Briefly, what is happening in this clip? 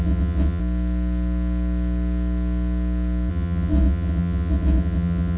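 Steady electrical mains hum with a stack of overtones and no other sound.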